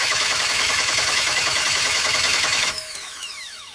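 GM 4.3L Vortec V6 turning over on its starter motor in a rapid, even rhythm for about three seconds without catching, then the starter spinning down with a falling whine. This is the engine's crank / no-start fault, with no spark from the coil.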